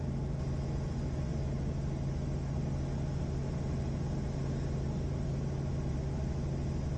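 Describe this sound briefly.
Helicopter in flight: a loud, steady drone with a strong low hum that does not change.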